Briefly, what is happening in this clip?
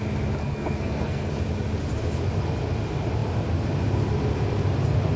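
Cummins ISL9 diesel engine of a 2012 NABI 40-SFW transit bus running under way.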